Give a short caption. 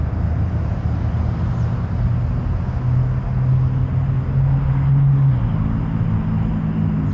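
Low rumble of road traffic.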